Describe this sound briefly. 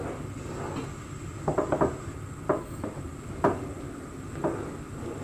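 Wooden spoon stirring milk in a pan for kheer, knocking against the pan's side as it goes round.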